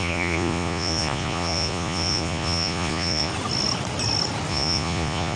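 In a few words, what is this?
insect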